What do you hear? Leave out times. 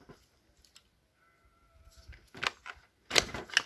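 Plastic housing and metal gearbox parts of a DeWalt DCH273 SDS hammer drill being handled and pulled apart: scattered clicks and rustles.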